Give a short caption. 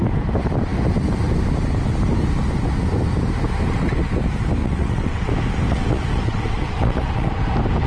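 Steady wind rush on an action camera's microphone, with tyre and road rumble, on a road bike riding at about 30 mph in a racing bunch.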